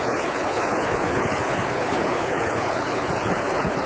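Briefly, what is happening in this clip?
Wind blowing across a phone's microphone outdoors: a steady rushing noise with no breaks.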